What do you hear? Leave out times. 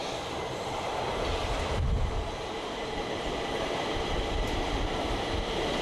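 Stockholm metro train arriving at an underground platform. The noise of the train builds as it comes in, with steady high-pitched squeals from the wheels. A motor whine falls in pitch as it brakes to a stop. A short hiss of air follows.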